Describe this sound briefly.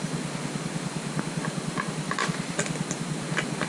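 Small clicks and taps of bolts and plastic washers being handled and fitted into a clear plastic windscreen.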